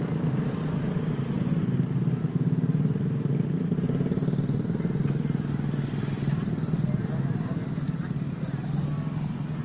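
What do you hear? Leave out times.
A small engine running steadily, mixed with the chatter of a crowd of onlookers.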